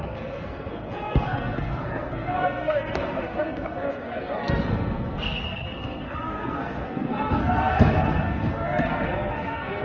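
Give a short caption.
Dodgeballs bouncing and thudding on a hard gym floor, repeated impacts among many players' overlapping voices and calls, echoing in a large sports hall.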